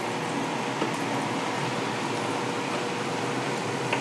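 Steady fan whirr of a Ninja dual-zone air fryer running, with a single knock near the end.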